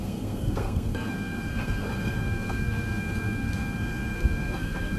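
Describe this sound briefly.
Diesel engines of parked light armored vehicles idling with a steady low rumble.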